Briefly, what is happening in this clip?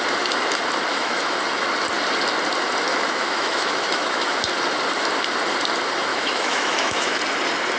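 Steady rain falling, an even dense hiss.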